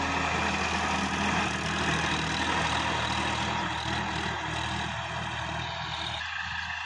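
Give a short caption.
Sonalika DI-50 RX tractor's diesel engine running steadily while it pulls a rotary tiller through the soil.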